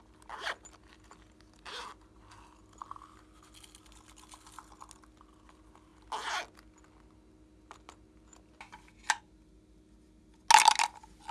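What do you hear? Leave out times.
Small plastic containers being handled over trays of slime: scattered clicks, snaps and rattles as lids open and sprinkles, glitter and beads are tipped out.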